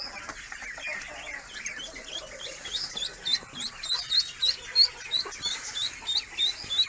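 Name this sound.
duckling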